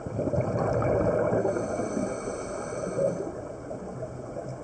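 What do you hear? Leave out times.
Scuba diver breathing through a regulator underwater.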